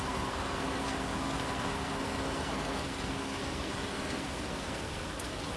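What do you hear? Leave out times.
Steady low rumble of an idling car engine with a faint, even hum.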